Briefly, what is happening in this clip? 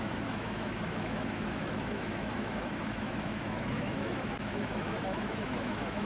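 A vehicle engine idling steadily.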